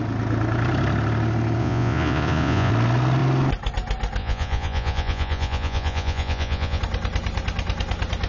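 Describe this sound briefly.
Diesel tractor engine sound chugging at a fast, even beat.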